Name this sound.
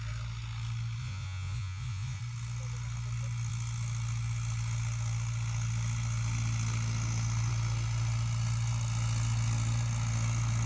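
tractor engine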